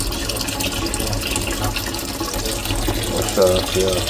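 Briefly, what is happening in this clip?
Kitchen faucet running steadily into a stainless steel sink, the water splashing.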